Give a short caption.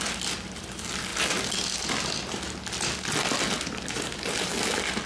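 Gift wrapping paper crinkling and rustling in irregular bursts as a present is unwrapped and the box is pulled free.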